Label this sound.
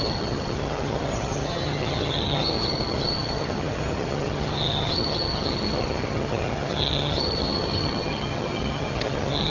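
bird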